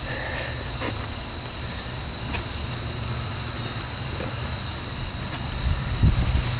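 Steady high-pitched insect chirring with a regular pulse, over low rustling handling noise and a couple of soft thumps about five and a half seconds in, as a gloved hand presses ceramic fiber wool into the forge body.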